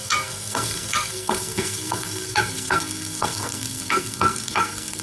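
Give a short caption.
Cumin, green chili paste and fresh curry leaves sizzling in hot ghee in a pan, stirred with a spatula.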